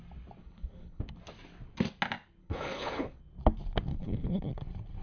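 Plastic knocks, clicks and a short scraping rush from a plastic Beyblade stadium being handled on a wooden floor, with a sharp knock about three and a half seconds in followed by a spell of rattling.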